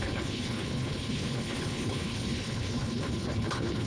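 Bhatura dough deep-frying in hot oil in a kadhai: steady sizzling while a slotted spoon presses it down, with two light clicks near the end.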